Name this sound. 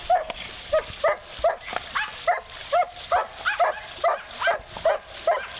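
dog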